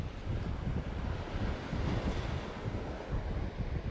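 Wind buffeting the microphone, with the steady wash of surf breaking on the beach behind it.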